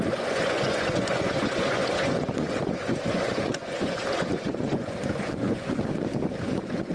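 Hot frying oil in a tall aluminium pot boiling and popping hard around a whole turkey as it is lowered slowly in: a dense, steady seething with many small crackles, the turkey's water and moisture boiling off in the 350-degree oil.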